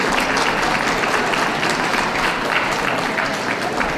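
Audience applauding steadily: many hands clapping at once in a dense, even patter.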